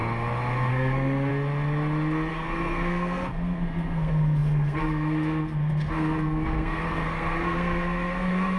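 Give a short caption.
In-cabin sound of a Honda Brio race car's 1.2-litre L12B i-VTEC four-cylinder engine, through an aftermarket racing exhaust, running at steady mid revs.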